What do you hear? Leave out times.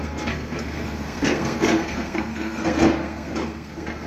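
Excavator engine running under load while its bucket rakes rock and soil down a steep slope, with irregular clattering of stones and debris tumbling down the face.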